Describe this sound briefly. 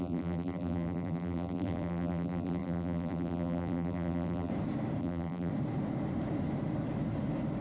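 Airliner cabin noise: the steady, low-pitched noise of the engines and airflow heard inside a passenger jet's cabin, unchanging throughout.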